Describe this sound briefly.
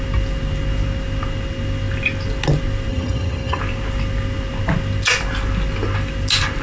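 Close-up eating sounds.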